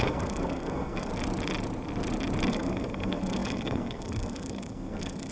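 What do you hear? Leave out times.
Road and engine noise inside a moving car, fading gradually as the car slows.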